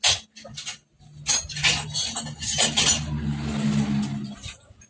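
Steel motorcycle fork tubes and tools clinking and knocking against a metal workbench as they are handled, with a few sharp clinks in the first three seconds. A low drone runs through the middle while a rag is wiped over a fork tube.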